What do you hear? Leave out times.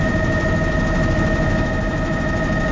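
Tour helicopter heard from on board, running steadily through lift-off and climb.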